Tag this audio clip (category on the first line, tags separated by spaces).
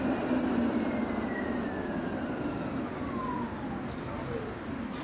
Sound effects > Vehicles
traffic public-transport tram city